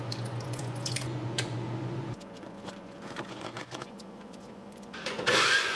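Wet squishing and small clicks as raw chicken breasts are handled, then an electric mini food chopper, its lid pressed down to run it, chopping cauliflower into rice in one loud burst of about a second near the end.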